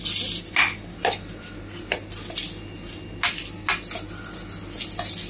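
A pizza cutter wheel rolling through an omelette and clicking on the plate beneath, with the plate shifted on the counter between cuts. There are a few scattered sharp clicks and one soft scrape, irregularly spaced, the loudest about half a second in.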